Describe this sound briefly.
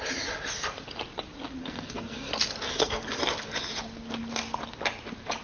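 Wet chewing and lip-smacking of a person eating spicy bone-in mutton with his hands: irregular runs of sticky clicks and squelches.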